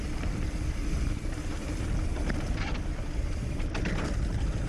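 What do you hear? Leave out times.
Mountain bike descending a dirt trail: wind rushing over the microphone and tyres rolling over rough ground, with scattered knocks and rattles from the bike.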